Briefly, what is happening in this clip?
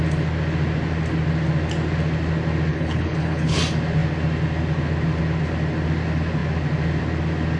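A steady low machine hum, like a shop fan or heater running, with a few faint small clicks of hand work on a carburetor's throttle linkage.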